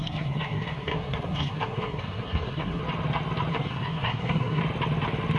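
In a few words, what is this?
engine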